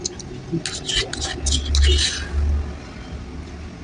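Metal spoon scraping and clicking against a small plastic dessert cup while eating, with scattered faint scrapes and a sharper cluster of clicks about four seconds in.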